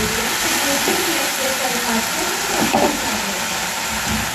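Chopped radish leaves sizzling in hot oil in a pan while a perforated steel spatula stirs them, with one short knock of the spatula against the pan about three seconds in.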